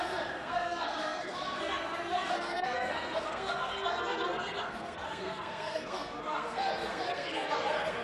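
A crowd of spectators chattering: many overlapping voices talking at once, with no single speaker standing out.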